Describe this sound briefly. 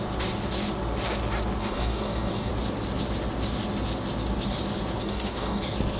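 Fingers handling and stretching pieces of soft, cornstarch-dusted glutinous rice dough: faint patting and rustling.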